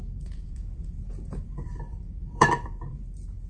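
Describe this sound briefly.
Nonstick frying pan moved on a gas stove grate.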